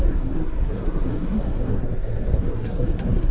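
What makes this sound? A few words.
truck engine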